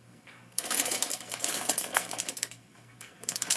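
Crinkly plastic snack bag rustling in irregular bursts as a hand grabs and handles it, starting about a second in. A faint low hum runs underneath.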